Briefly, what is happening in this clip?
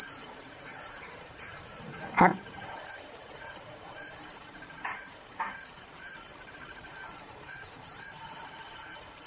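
Night insects chirping steadily in short, high, repeated pulses.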